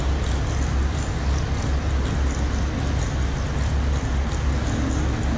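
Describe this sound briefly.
Car engine and cabin noise, a steady low rumble while stopped.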